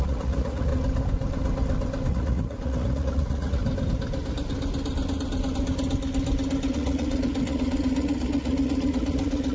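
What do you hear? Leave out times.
Small motorboat's engine running at a steady speed: a constant droning hum over a low rumble, swelling slightly at times.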